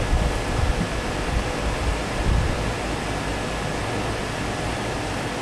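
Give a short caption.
Steady room hiss, fan-like.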